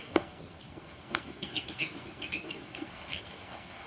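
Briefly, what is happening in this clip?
Oil pastel being worked on paper by hand: soft scratchy rubbing strokes and light taps.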